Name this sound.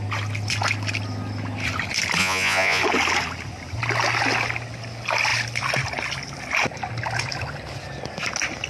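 wading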